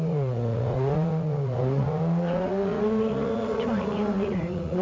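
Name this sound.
motorcycle engine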